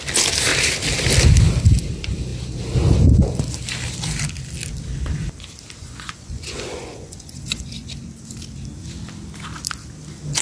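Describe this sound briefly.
Dry leaf litter crunching and rustling underfoot, with scattered small crackles and clicks.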